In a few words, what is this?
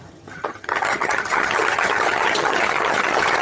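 audience applause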